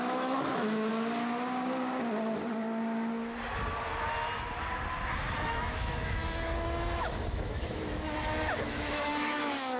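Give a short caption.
Mitsubishi Lancer Evo IX race car's turbocharged four-cylinder engine accelerating hard. Its pitch climbs through each gear and drops sharply at each upshift, several times over.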